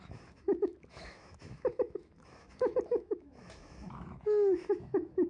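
Pug giving short, high whimpers in quick runs of two to four, with one longer whine about four seconds in and breathy noise between them. A low bump comes right at the start.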